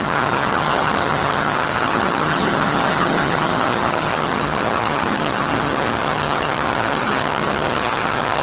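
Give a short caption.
Heavy rain pouring steadily, a dense even hiss.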